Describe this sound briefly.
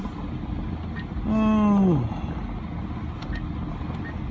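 Steady low rumble of a car idling, heard from inside the cabin.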